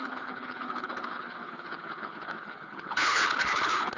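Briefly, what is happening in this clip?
Triumph Daytona 675 three-cylinder engine running at speed on track with wind rush, its pitch falling as the bike slows into a corner.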